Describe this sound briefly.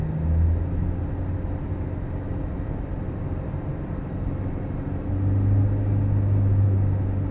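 Four-wheel-drive vehicle's engine running at low revs as it crawls over soft sand, its note rising and falling as the throttle is worked.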